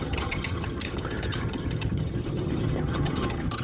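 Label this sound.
tying tool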